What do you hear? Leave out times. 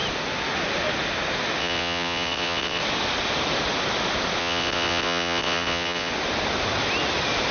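Surf breaking and washing up a sandy beach, a steady rush of waves.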